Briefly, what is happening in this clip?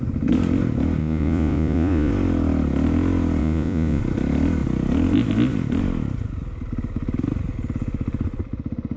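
Dirt bike engine revving up and down over and over as it is ridden along a rough trail, with knocks and rattles from the bike bouncing over the ground.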